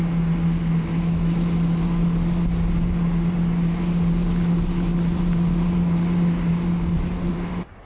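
An engine running at a steady, unchanging speed, a constant hum over a rush of noise, which cuts off abruptly about seven seconds in.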